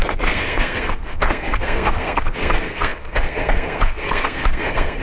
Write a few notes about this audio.
Rhianwen is carrying the recorder in one hand and in the other a length of plastic tube with one Beyer lavalier on the end just above her feet. The other lavalier is taped under the peak of her cap. She ran over 7k to produce this recording. Recorded on a Sound devices Mix Pre 3.